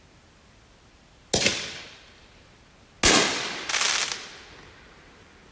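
Flamingo Bomb consumer artillery shells going off: two sharp bangs nearly two seconds apart, the second louder, each fading away quickly. The second bang is followed about half a second later by a shorter, rougher burst of noise.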